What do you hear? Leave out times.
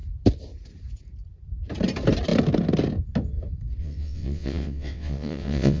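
Ice-fishing gear being handled and pulled out of a plastic sled: rattling, clinking and knocking of metal tools.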